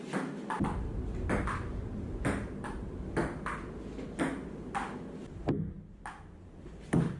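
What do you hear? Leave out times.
Table tennis rally.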